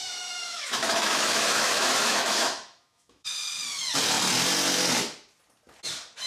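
Cordless impact driver driving screws home. It does two long runs, each starting as a motor whine that turns into a loud hammering rattle as the screw tightens. A few short bursts follow near the end.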